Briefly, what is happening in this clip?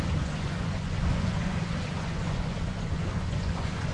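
Bass boat's outboard motor running steadily at low speed.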